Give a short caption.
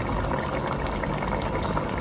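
Pot of mackerel stew simmering on a gas stove: a steady bubbling hiss.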